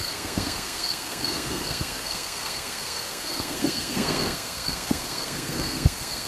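A cricket chirping steadily, about two chirps a second. Soft knocks come from the clothespin-clamped epaulette pieces being handled and set down on the table, the sharpest about five and a half seconds in.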